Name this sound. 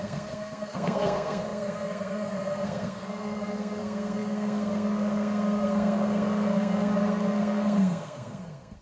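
immersion blender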